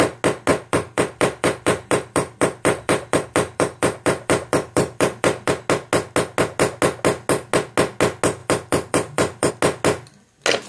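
Small end of a chasing hammer tapping steadily on a head-pin rivet over a steel bench block, a little over four quick taps a second, peening the cut end of the pin over to set the rivet. The tapping stops about ten seconds in, followed by one last tap.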